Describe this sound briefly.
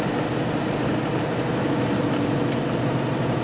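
Semi truck's diesel engine running under way with road noise. The engine tone shifts in pitch a few times.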